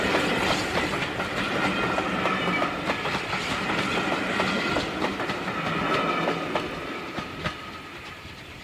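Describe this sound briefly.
An unrebuilt Bulleid Battle of Britain class Pacific steam locomotive working hard as it approaches.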